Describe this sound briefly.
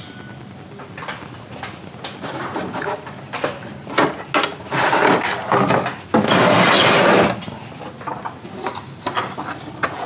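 Handling of a CRT television's main circuit board and plastic chassis: irregular clicks, knocks and rattles as the board and its wiring are moved.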